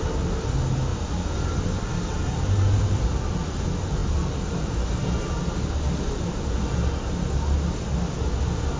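Steady hiss of steam from a standing Prussian G12 class steam locomotive, 58 311, with a low rumble underneath.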